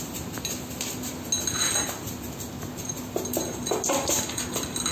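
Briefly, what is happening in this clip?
Young puppy whimpering faintly in short, scattered high squeaks, with a few light clicks and taps.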